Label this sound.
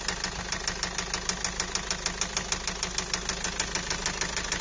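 diesel engine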